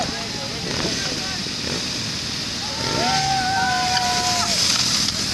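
A column of motorcycles riding past, engines and tyre noise running steadily. Over it come two long high held tones, one just at the start and a longer one from about three seconds in that sags slightly in pitch before it stops.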